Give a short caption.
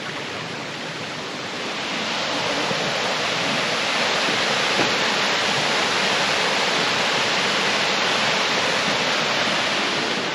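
Steady rushing water.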